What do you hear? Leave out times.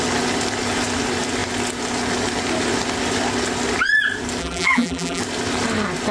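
A toddler's high vocal sounds.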